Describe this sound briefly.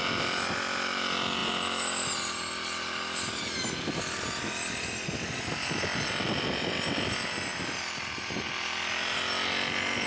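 Brush cutter engine running hard while its blade cuts through tall grass, the engine speed rising and falling as it bites into the stems.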